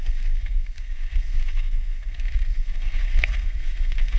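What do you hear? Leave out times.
Santa Cruz V10 downhill mountain bike rolling fast over a dirt trail, with the hiss of knobby tyres on dirt and wind rumble on the action camera's microphone.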